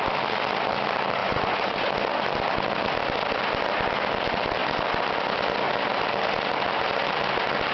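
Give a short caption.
Many firecrackers going off at once, a dense, unbroken crackle of rapid bangs that holds at a steady loudness throughout.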